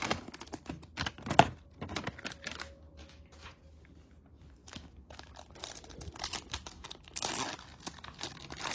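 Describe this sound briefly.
Cellophane wrapper of a trading-card cello pack being torn open and crinkled.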